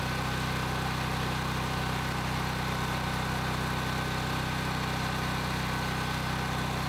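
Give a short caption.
An engine running steadily.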